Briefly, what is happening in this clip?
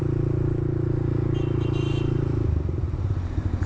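Motorcycle engine running at steady revs while riding.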